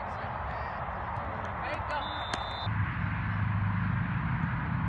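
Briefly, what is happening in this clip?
Soccer match field sound: players' and spectators' voices and distant shouts over open-air noise.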